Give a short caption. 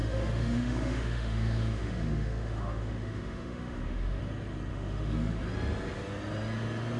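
Vehicle engine revving under load, rising and falling repeatedly, as it tows a van stuck in mud out on a tow rope.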